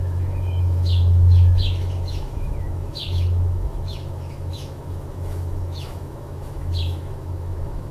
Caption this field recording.
in front of the window, hotel "dannerwirt". recorded june 6, 2008. - project: "hasenbrot - a private sound diary"